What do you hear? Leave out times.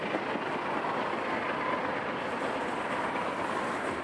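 Norfolk Southern freight train passing beneath.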